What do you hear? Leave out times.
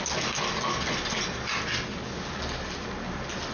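Clay tanjia jars being handled and set down in hot ashes: scattered light clinks and scrapes.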